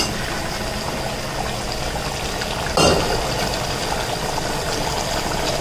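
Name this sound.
sizzling food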